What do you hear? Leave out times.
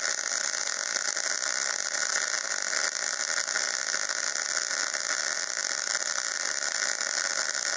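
Wire-feed (MIG) welding arc running a continuous weld bead, a steady hiss throughout.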